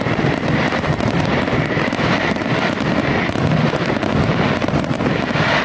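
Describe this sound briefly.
Fireworks going off in quick succession: a dense, continuous crackle of many small bangs and pops.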